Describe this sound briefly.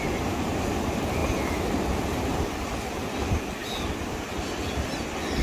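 Sea surf washing over a rocky shore in a steady rush.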